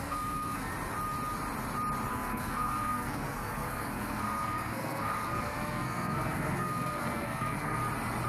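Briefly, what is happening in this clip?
Lonking wheel loader's reversing alarm beeping at an even pace over its diesel engine running, the engine pitch rising and falling a few times as the machine manoeuvres.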